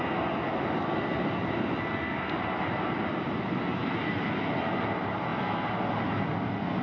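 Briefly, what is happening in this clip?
Boeing 737-800's twin CFM56-7B turbofan engines at takeoff thrust.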